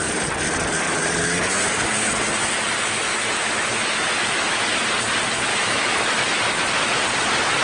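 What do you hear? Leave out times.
Polini Thor 250 single-cylinder two-stroke engine on a homemade microlight trike, driving a pusher propeller.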